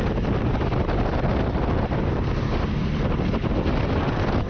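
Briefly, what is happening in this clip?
Bajaj Dominar 400 motorcycle's single-cylinder engine running steadily as the bike is ridden, with wind rushing over the microphone.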